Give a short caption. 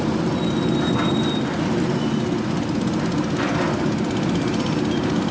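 Small boat engine running at a steady speed, a low even drone that holds at the same level throughout.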